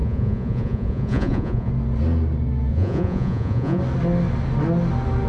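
Car engine running with a steady drone, then revving up and down repeatedly from about three seconds in.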